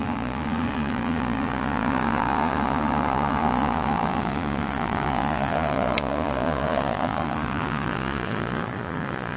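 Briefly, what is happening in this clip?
Steady mechanical noise: an even hiss over a low hum, its tone sweeping slowly, with a few faint clicks.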